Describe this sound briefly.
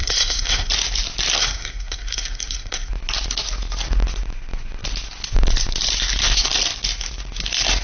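Foil wrappers of football card packs crinkling and being torn open by hand, in two main stretches of tearing.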